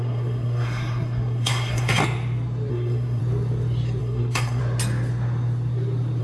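Cutlery clinking against a soup bowl during a meal: a sharp clink about one and a half seconds in, two more close together just after, and two lighter ones near five seconds, over a steady low hum.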